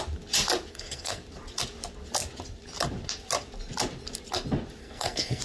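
Pink fluffy shaving-cream slime being pressed and folded by hand, giving a string of sharp, irregular clicks about two a second as air pockets in it pop.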